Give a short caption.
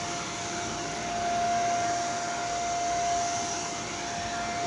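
Shark upright vacuum cleaner running on carpet: a steady motor whine holding one pitch over a rush of air that rises and falls slightly.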